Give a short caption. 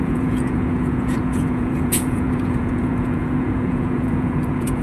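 Steady drone of an airliner cabin in flight, from engine and airflow noise, with a constant low hum under it. A few small clicks and rustles from snack packaging being handled sit on top.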